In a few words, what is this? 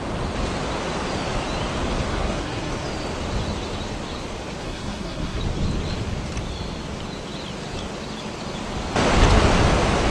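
wind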